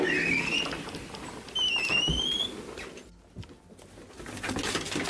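Two short, high, rising squeaks, then rattling and scuffing as a sliding glass door is opened and a dog goes out through it.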